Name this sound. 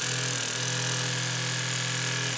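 sewing machine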